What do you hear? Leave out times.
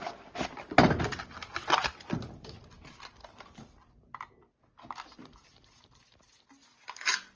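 Unpacking and handling a new Honeywell zone valve head.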